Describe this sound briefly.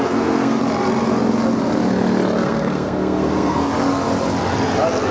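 Pack of Thunder Car stock-class race cars running at speed around a paved oval, a steady engine drone of several cars together.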